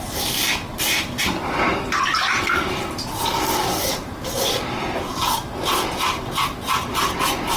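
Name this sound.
safety razor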